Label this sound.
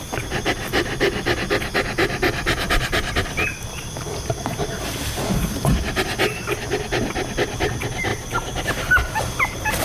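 puppy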